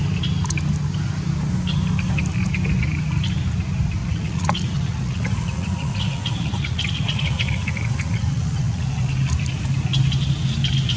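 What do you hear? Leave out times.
Steady low motor hum, like an idling engine, with high chirping coming and going in short stretches and a few scattered sharp clicks.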